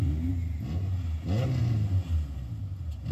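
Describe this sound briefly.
Turbocharged Honda Civic's engine revving in short blips.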